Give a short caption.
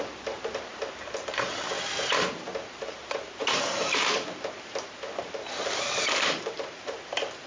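Small DeWalt cordless driver running screws down into an aluminium oil pump cover in several short bursts, each ending in a sharp click, about six in all.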